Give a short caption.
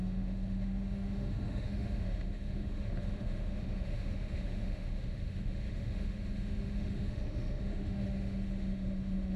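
Motor vehicle running steadily at road speed, its engine hum over a heavy low rumble.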